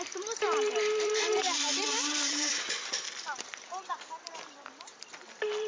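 Telephone ringback tone playing from a smartphone's loudspeaker: one steady beep about a second long, then a pause of about four seconds, and the next beep starts near the end. The call is ringing and not yet answered.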